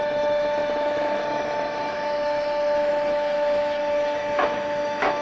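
Trash compactor for cardboard and paper running with a steady machine hum at two constant pitches. Two short knocks come less than a second apart near the end.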